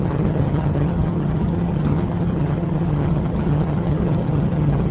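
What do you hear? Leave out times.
Steady low road and engine rumble of a car driving.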